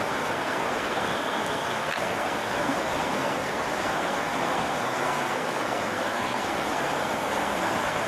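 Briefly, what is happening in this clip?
Steady outdoor rushing noise, with a few brief faint high chirps and the odd click.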